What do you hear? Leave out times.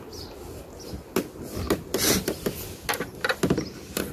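Hands pressing and rubbing a roof spoiler down onto a car's tailgate to bed it onto its adhesive tape and sealant.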